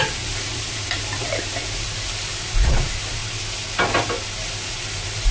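Grated carrot and onion frying in butter with a steady sizzle. A spoon knocks and scrapes against the pan a few times, loudest about two and a half seconds in, with a low thump.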